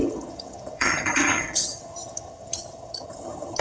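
Kitchen utensils clinking and scraping against a steel cooking pot: a couple of louder scrapes about a second in, then a few light knocks.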